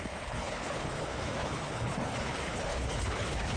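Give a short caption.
Heavy rain falling steadily over city rooftops, an even hiss.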